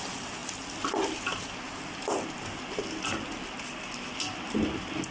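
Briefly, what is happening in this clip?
Wooden spatula stirring prawn masala in a metal pot, with scattered scrapes and taps against the pot over a steady sizzle from the frying masala.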